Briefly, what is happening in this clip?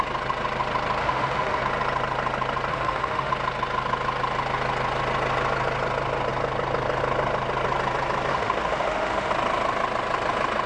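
John Deere 6410 tractor's four-cylinder diesel engine idling steadily, heard close to the open engine bay.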